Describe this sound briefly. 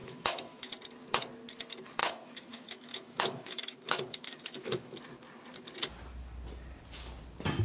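Hand winch on a Harbor Freight pickup bed crane being cranked, its ratchet pawl clicking over the gear teeth in quick, uneven runs.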